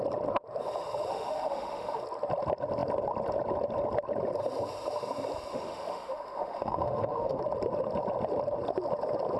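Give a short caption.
Steady, muffled underwater noise on a scuba dive, as picked up by a camera inside its underwater housing.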